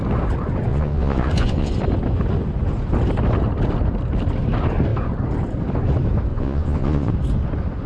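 Steady wind noise buffeting the microphone of a camera on a moving bike, with a low rumble throughout.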